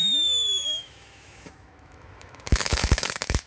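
Schokolino F1 fountain firework spraying sparks with a loud hiss and a whistle falling in pitch, which cut off together about half a second in. Near the end, its crackling finale goes off in a quick cluster of sharp cracks.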